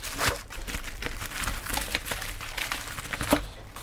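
Plastic wrapping and a nylon carrying bag rustling and crinkling as backdrop stand parts are handled, with small clicks and knocks. One sharper click comes about three and a half seconds in.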